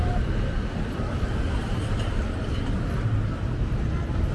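Outdoor street ambience: a steady low rumble with faint distant voices mixed in.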